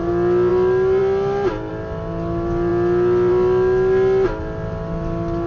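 Porsche 718 Cayman GT4 RS's naturally aspirated 4.0-litre flat-six pulling hard under full acceleration. Its note rises steadily through each gear, and two quick upshifts of the PDK gearbox, about 1.5 and 4 seconds in, each drop the pitch suddenly before it climbs again.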